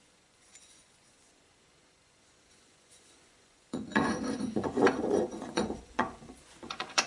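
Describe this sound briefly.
Metal knocks and clatter as a steel plate is set into a metal-cutting band saw's vise and clamped.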